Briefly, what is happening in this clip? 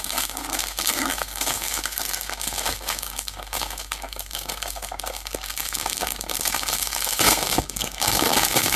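Thin clear plastic bag crinkling and rustling as hands pull it off a silicone suction plate.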